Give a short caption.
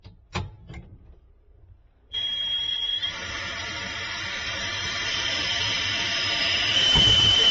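Scattered clicks and handling knocks from hand tools and packaging.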